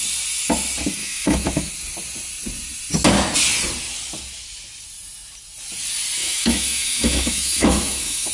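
Pneumatic rivet gun setting blind rivets through a snowmobile running board and tunnel: a hiss of air, with a sharp snap about three seconds in as a rivet's mandrel breaks off. Smaller clicks and knocks come as the gun is moved and fitted onto the next rivet. The hiss fades out past the middle and returns.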